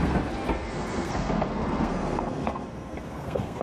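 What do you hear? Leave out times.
A Hankai Tramway Mo501-type tram pulling away and coming closer.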